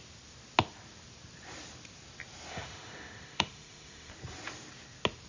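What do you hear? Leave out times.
Stylus tapping on a tablet's glass screen: about five sharp, short clicks at uneven intervals, with a few fainter taps between them.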